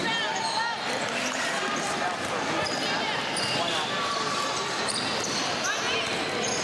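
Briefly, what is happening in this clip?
Basketball being dribbled on a hardwood gym floor during play, with players and spectators calling out and talking over it.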